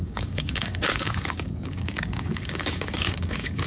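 Foil wrapper of a baseball card pack crinkling and tearing as it is ripped open by hand and the cards are pulled out, in a run of irregular crackles.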